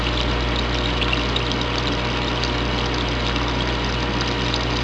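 Water pouring into the Haier HLP21N portable washing machine's tub through its inlet as the fill begins, a steady stream splashing onto the clothes.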